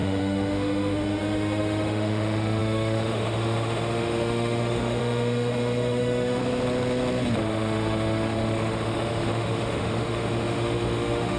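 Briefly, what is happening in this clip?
Classic racing motorcycle engine at speed, heard from onboard.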